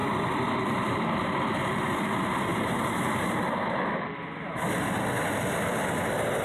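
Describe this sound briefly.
Loud, steady roar of hot air balloon inflation equipment blowing into the balloon's envelope while it is inflated on the ground.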